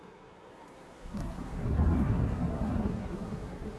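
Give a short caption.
Thunderstorm: a faint hiss.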